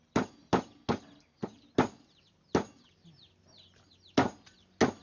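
Meat cleaver chopping a large silver barb into sections on a wooden chopping block: about eight sharp, separate chops at an uneven pace, with a longer pause a little past the middle.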